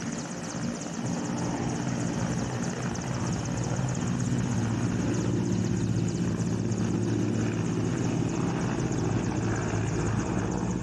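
Mil Mi-17 helicopter's twin turboshaft engines and main rotor running at take-off power as it lifts off and climbs away: a steady low rotor drone under a high turbine whine, a little quieter near the end.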